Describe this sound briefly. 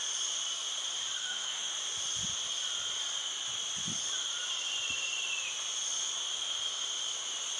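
Steady chorus of insects shrilling at several high pitches together.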